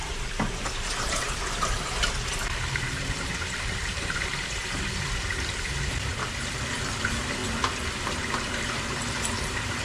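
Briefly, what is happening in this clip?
A steady trickle of running water.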